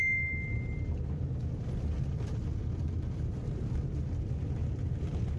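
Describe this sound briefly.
Steady low rumble of a moving road vehicle heard from inside its cabin, engine and tyre noise while driving.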